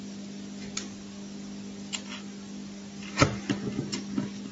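Fishing line and hooks being handled at a table while leaders are tied on: a few sharp clicks and taps from about three and a half seconds in, the first the loudest, over a steady low hum.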